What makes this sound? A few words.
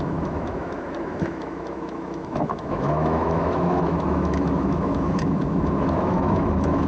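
car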